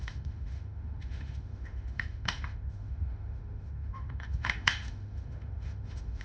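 Hard plastic knife sheaths and their fittings being handled in gloved hands: scattered clicks, taps and short scrapes, the sharpest about two and a half and four and a half seconds in, over a low steady hum.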